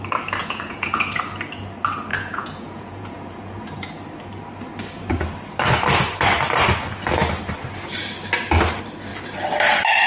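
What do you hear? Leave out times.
Kitchen clatter of a metal can and plastic cups being handled: clinks and knocks of metal and plastic.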